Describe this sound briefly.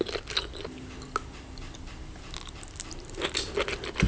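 Close-miked mukbang eating sounds: lobster and king crab meat in creamy Alfredo sauce being bitten and chewed, with wet smacks and many short mouth clicks.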